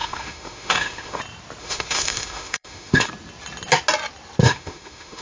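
Glassware clinking: small glass bowls set down on a serving tray and a utensil knocking against a glass mixing bowl. A string of sharp clinks and knocks, the loudest ones in the second half.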